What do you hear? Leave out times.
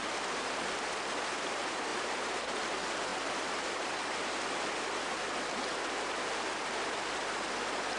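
Shallow, stony river rushing over rocks: a loud, steady, even rush of water.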